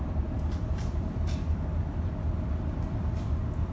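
Steady low drone of a car ferry under way, its engines running, with wind rumbling on the phone's microphone.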